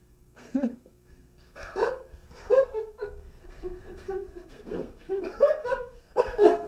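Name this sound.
laughter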